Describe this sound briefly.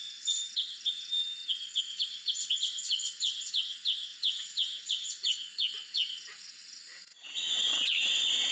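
Black-headed bulbul calls from spliced recordings.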